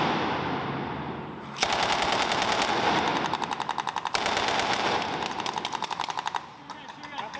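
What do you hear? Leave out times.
Military rifles and a light machine gun firing blank rounds in long, rapid bursts of automatic fire, shot after shot, with voices heard between bursts.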